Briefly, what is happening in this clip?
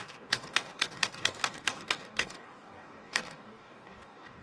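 Portable manual typewriter being typed on.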